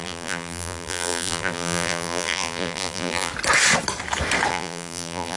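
Close-miked mouth sounds of eating ba zi rou, soft braised pork belly strips: sucking a piece in and chewing, with wet clicks and two louder noisy bursts, about a second in and just before four seconds.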